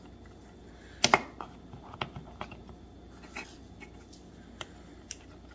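Handling noises as a plastic model tank turret is picked up and set down over a small metal clamp on a cutting mat: a sharp double click about a second in, then scattered light clicks and taps.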